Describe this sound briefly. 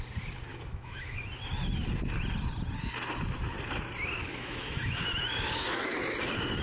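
Traxxas Stampede 4x4 RC monster truck's electric motor whining.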